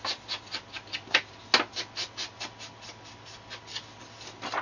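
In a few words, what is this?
ink pad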